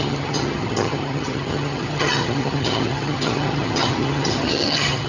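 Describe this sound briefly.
Perforated steel ladle scraping and knocking against a steel kadhai as a grated-coconut, sugar and milk mixture is stirred over the flame and cooked dry for coconut laddoos.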